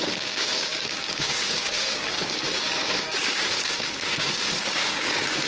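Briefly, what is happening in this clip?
Christmas wrapping paper and tissue paper being ripped and crumpled by several pairs of hands at once: a continuous crackling rustle broken by sharp tearing rips.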